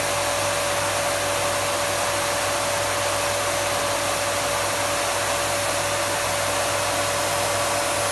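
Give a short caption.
Miele canister vacuum cleaner running steadily: an even rush of motor and airflow noise with a steady whine in it.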